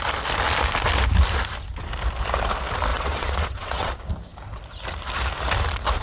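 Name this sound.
paper and foil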